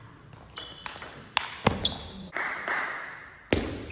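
Table tennis ball struck by rubber-faced bats and bouncing on the table during a rally: quick sharp clicks about every half second, with a short stretch of noise in the middle and a heavier knock near the end.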